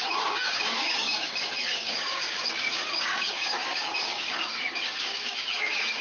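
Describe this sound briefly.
Many birds at a cattle egret colony squawking and chattering, with countless short calls overlapping into a continuous din.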